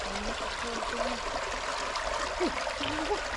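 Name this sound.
stream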